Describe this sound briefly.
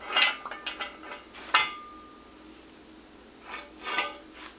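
Metal clinking and knocking as a motorcycle swing arm is handled and worked onto the rear wheel's final drive.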